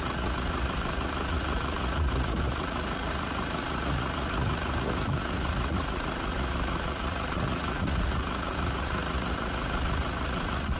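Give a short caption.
Wind buffeting the microphone in low gusty rumbles, with a few sharp knocks as the sit-on-top kayak's hull is turned over and set down on its wheeled trolley.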